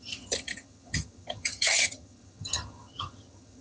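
Kitchen handling noises: a few light clicks and knocks, with one louder scrape or rustle about two seconds in, over a faint steady hum.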